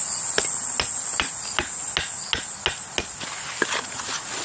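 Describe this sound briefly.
Small carving hatchet hewing a wooden spoon blank on a log block.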